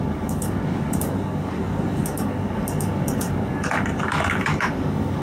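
Computer keyboard typing: a few scattered light clicks, then a quick run of about five keystrokes about four seconds in.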